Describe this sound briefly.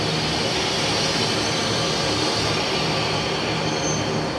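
JR Central diesel railcar train, a KiHa 11 at its head, drawing slowly to a stop at the platform with its diesel engines running.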